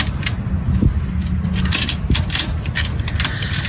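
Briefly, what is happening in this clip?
Light metallic clinks and ticks as tools and small metal engine parts are handled on an engine's cylinder head, scattered and irregular, over a low steady hum.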